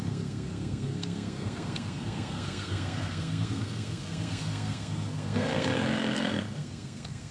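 RC model fireboat running with a steady low rumble, and a single horn blast about a second long near five and a half seconds in.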